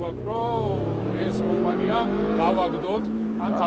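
A man talking in Georgian, with a steady low hum underneath.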